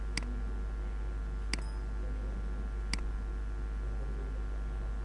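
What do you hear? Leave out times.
Computer mouse clicking.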